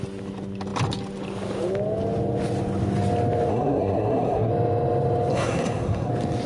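Newly fitted blower fan motor behind the glovebox of a 2015 Honda Civic spinning up about one and a half seconds in. Its whine rises and then holds steady over the rush of air. Two sharp clicks, one before it starts and one near the end.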